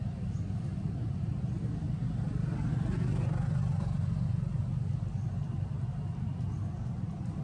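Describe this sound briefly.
Motor vehicles passing over a steady low engine hum. Each one swells and fades.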